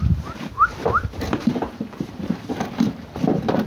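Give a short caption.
Cigaja (Tsigai) sheep eating from a feeder: irregular crunching, knocks and rustling as they chew and jostle.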